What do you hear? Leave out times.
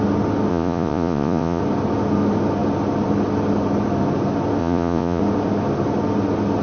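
Steady mechanical hum with an even hiss, unchanging throughout, with several fixed tones in it.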